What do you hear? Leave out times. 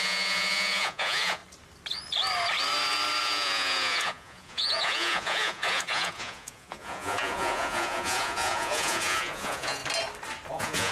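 Cordless drill-driver driving wood screws into a timber post.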